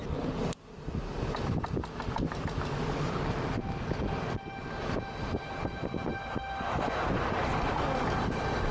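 A car driving, heard from inside the cabin: a steady road and engine rumble with frequent short, sharp knocks and thumps.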